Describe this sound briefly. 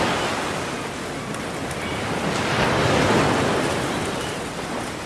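Ocean surf.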